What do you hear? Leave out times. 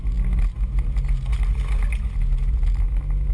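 4x4's engine running as it drives fast over a rough dirt trail: a steady low rumble whose pitch shifts a little, with many short knocks and rattles from the bumps.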